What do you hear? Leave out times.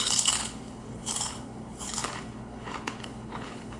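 A kettle-cooked potato chip being bitten and chewed.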